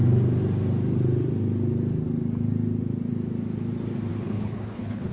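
A motor vehicle's engine running, loud at first and then fading steadily away.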